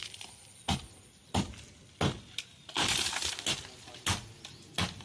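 Seven sharp, clanking strikes at an even pace, about one every two-thirds of a second, from workers knocking loose the shuttering under a freshly cured concrete roof slab.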